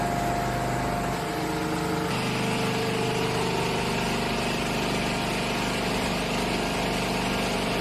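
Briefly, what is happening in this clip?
Automated multi-needle quilting and cutting line for blankets running: a steady mechanical hum with several steady tones.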